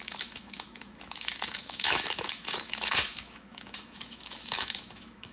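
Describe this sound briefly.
A trading card pack wrapper being torn open and crinkled: a run of crackly rustling and ripping.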